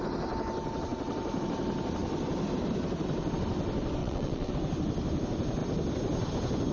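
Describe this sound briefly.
Helicopter running on the ground with its rotor turning.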